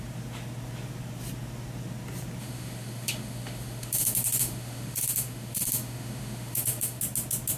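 A Smile Sciences teeth-whitening pen being twisted to push out its gel, its twist mechanism making rapid ratchet clicks. The clicks come in short runs from about three and a half seconds in, as the pen is turned again and again because no gel has come out yet.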